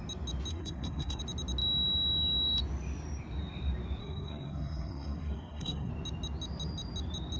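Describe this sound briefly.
Futaba 14SG radio transmitter beeping as its T3 throttle trim switch is stepped: two quick runs of short, evenly spaced beeps, one per trim step.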